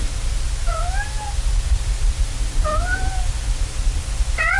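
A pet cat meowing faintly in the background: three short squawking calls about two seconds apart, each rising and then falling in pitch. She is crying for her supper.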